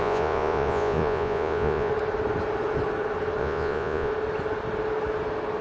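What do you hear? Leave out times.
Diesel passenger train running along the track and moving away, a steady rumble carrying one constant hum that slowly fades.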